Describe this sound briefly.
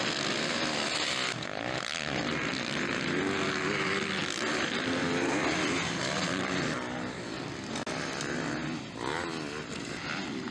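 Several motocross dirt bikes racing past, their engines revving hard and falling off again and again as the riders accelerate and shift through the turns.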